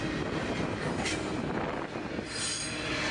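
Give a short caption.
Double-stack intermodal well cars of a long freight train rolling past: a loud, steady rumble and rattle of steel wheels on rail, with repeated clacks and brief high-pitched wheel squeals.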